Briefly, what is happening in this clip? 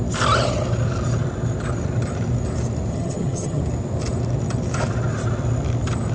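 Dromida RC buggy with a brushless motor making several passes: the motor's high whine sweeps up and down in pitch as it speeds by, swelling and fading with each pass.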